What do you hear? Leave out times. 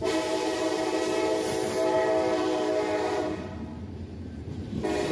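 A locomotive's multi-chime air horn sounding three blasts.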